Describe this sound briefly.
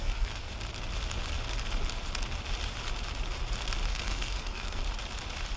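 Rain hitting a 2010 Toyota Camry's windshield and roof, heard from inside the cabin while it drives on wet road. Beneath it runs a steady low rumble of road and tyre noise.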